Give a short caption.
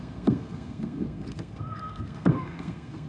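Several sharp plastic clicks and knocks from a Fiat 500 exterior door handle being jiggled out of the door skin.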